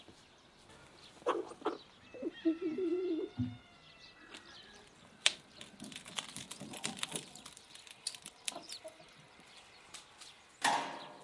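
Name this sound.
rooster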